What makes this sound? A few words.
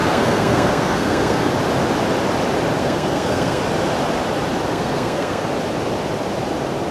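water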